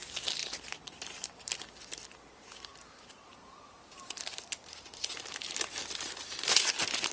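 Thin plastic parts bags crinkling and rustling as a hand handles them and picks through a case of loose typewriter parts. The crinkling eases off around the middle and picks up again for the last few seconds.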